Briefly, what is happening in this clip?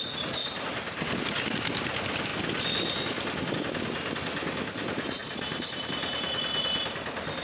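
Engine van's small engine running with a steady rattling drone as the van drives along.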